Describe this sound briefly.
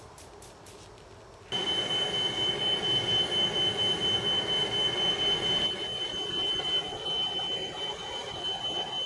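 Smoke alarm sounding a loud, steady high-pitched tone, set off by smoke from oil and contaminants burning off scrap lead being melted.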